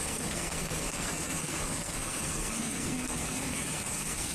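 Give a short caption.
Steady outdoor background noise beside a pond.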